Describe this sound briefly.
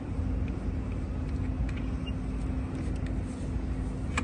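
Car engine running steadily with a low rumble and a constant hum.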